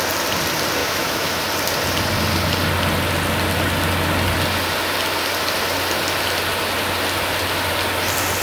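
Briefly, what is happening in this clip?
Heavy rain pouring down, a steady hiss of drops on a wet road and gravel yard.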